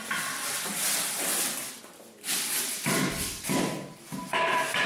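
Plastic wrapping rustling as the wrapped metal poles of a Vertec vertical jump tester are handled, then a run of knocks as the poles strike the cardboard box and floor. The last knocks are the loudest and ring briefly.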